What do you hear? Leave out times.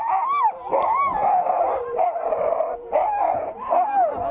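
A pack of sled dogs barking, yipping and howling all at once, many voices overlapping without a break: the excited din of a team being hooked up for a run.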